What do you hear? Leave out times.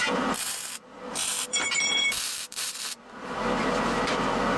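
MIG welding on steel tube and nut: a crackling, sizzling arc. It comes first as several short tack-weld bursts.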